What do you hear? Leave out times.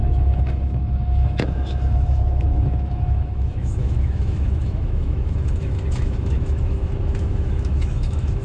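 Steady low rumble of a coach bus's engine and tyres heard from inside the cabin while driving on the highway, with a faint steady whine that shifts pitch a couple of times.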